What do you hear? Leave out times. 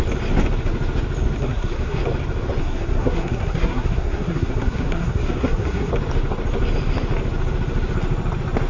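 SYM Cruisym 250 scooter ridden slowly down a loose gravel track: a steady rumble of tyres on gravel and engine, with scattered knocks from stones.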